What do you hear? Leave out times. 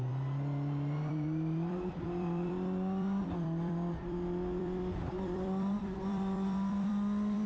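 Mitjet 2L race car's engine heard from inside the cockpit, running hard on a lap.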